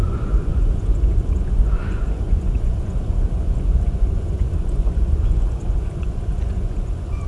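Steady low outdoor rumble, with a few faint, short chirps, several of them near the end.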